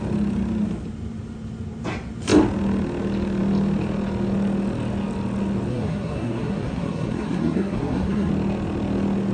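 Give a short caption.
Metal lathe running steadily with a pulsing hum while a knurling tool rolls a coarse diamond knurl into a ductile iron workpiece. A few sharp clicks and two brief dips break the hum.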